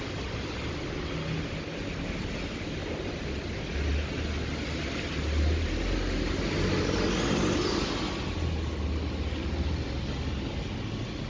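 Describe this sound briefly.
Double-decker bus engine running and moving off amid steady street traffic noise.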